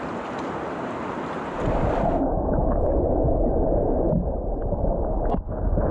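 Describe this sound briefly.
A steady rush of river water.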